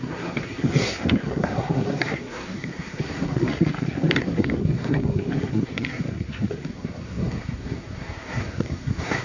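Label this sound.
voices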